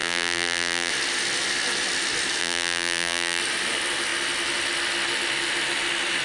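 Heavy construction machinery running steadily: a loud, unbroken mechanical noise, mostly high hiss with a faint hum under it.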